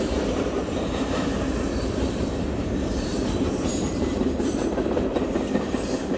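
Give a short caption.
Freight cars of a mixed freight train rolling past: a steady rumble of steel wheels on rail, with high-pitched wheel squeal from the curve that comes and goes several times.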